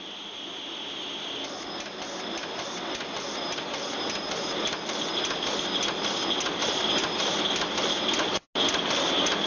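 Pilfer-proof cap making machinery running: a steady mechanical clatter of rapid ticks over a constant high whine. It fades in at the start and cuts out for a split second about eight seconds in.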